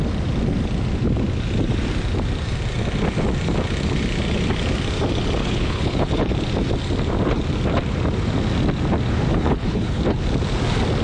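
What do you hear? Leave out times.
Steady heavy wind rumble on the microphone of a camera travelling on a moving road vehicle, with road and engine noise underneath.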